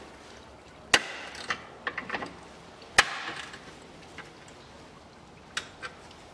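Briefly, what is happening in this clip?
Ratchet wrench clicking in short quick runs while undoing the nuts of a plastic air duct under the car, with a couple of sharp knocks along the way.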